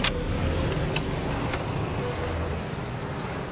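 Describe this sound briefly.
Loud, steady, deep rumbling drone.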